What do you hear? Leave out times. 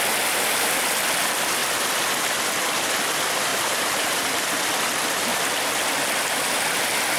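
Steady rush of river water pouring over a low rock ledge of a small waterfall and through the rapids below it.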